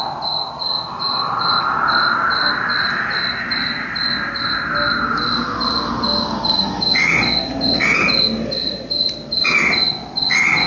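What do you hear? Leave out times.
Cricket chirping in a steady, evenly pulsed high trill.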